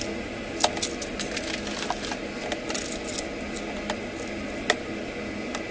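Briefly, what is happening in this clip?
Light, irregular clicks and taps of a small perfboard, component leads and tweezers being handled and set down on a workbench, a dozen or so scattered ticks over a steady faint hiss.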